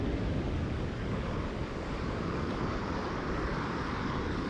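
Wind buffeting the microphone over the steady noise of breaking surf.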